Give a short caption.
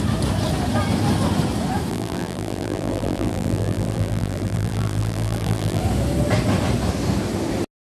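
A small family roller coaster train running along its steel track, with a steady rumble and a light clickety-clack rattle as it passes, and riders' voices over it.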